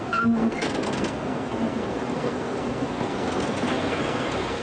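Steady rumbling cabin noise inside a 1909 ASEA heritage tram, with a few sharp rattles and clicks about half a second to a second in.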